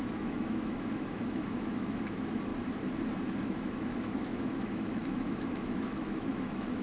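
Steady low drone inside the cabin of a Boeing 777-300ER as it taxis, with a few faint clicks now and then.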